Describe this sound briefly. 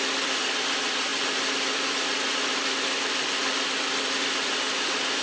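Nissan VQ35 3.5-litre V6 idling steadily while it warms up during a coolant air bleed, heard from the open engine bay.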